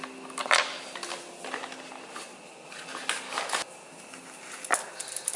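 Tissue paper rustling and crinkling as it is pulled out of a small cardboard gift box, with louder crinkles about a second in and again after three seconds, and a short tap near the end.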